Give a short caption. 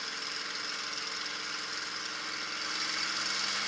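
P-51 Mustang's Packard Merlin V-12 engine running at low power.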